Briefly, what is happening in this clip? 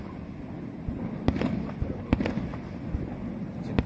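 Aerial firework shells bursting overhead.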